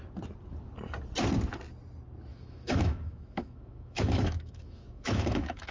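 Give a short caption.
An old coffee machine being smashed.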